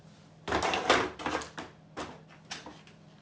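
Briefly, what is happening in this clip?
Hard plastic toy cracking and snapping under Cofra steel-toe work boots stomping on it, broken pieces clattering on a tile floor.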